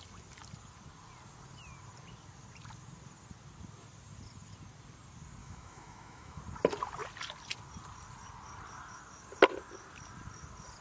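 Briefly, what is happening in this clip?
Crickets and other insects trilling steadily.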